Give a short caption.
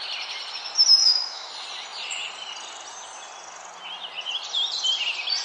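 Birdsong: several songbirds singing over one another in a steady run of chirps, trills and whistled phrases, over a continuous rushing background noise.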